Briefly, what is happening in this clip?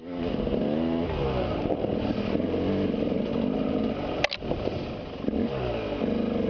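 Motorcycle engine on a trail ride, revving up and dropping back again and again as it accelerates and shifts. A few sharp knocks break in along the way.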